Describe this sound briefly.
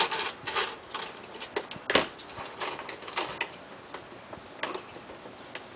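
Irregular clicks and light knocks as a trailer baggage door is pushed shut and its slide-action lock is worked by hand.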